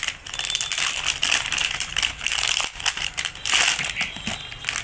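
Clear plastic packet of small paint pots crinkling irregularly as hands pull it open and work the pots out.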